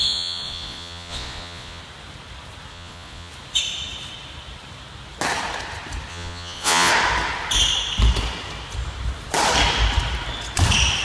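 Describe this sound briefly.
Badminton rally.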